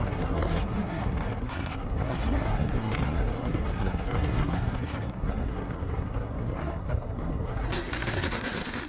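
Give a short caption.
Onboard sound of a radio-controlled model Cessna Corvalis. Steady rushing air and motor noise come first in low flight.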